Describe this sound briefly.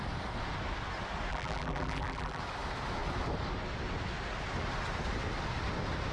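Concrete mixer truck discharging its load.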